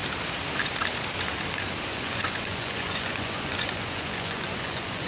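A freshly landed fish with a lure in its mouth flopping on dry grass and leaves, giving irregular quick rustles and clicks in several short flurries.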